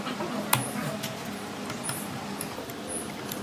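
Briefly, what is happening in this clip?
Scattered sharp clicks and knocks of tools and parts being handled.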